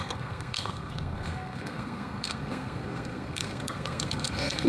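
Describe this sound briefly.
Razor clam shells clicking against one another and the metal colander as the clam meat is picked out by hand: scattered light clicks.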